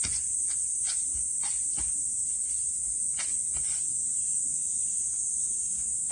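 Steady high-pitched drone of insects in the trees. Over it, a martial artist's footwork and strikes on stone paving: about a dozen sharp stomps, scuffs and slaps at irregular intervals, the strongest right at the end.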